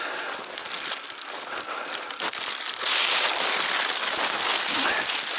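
Footsteps crunching in snow, with a louder swish of snow-laden spruce branches being pushed aside about three seconds in.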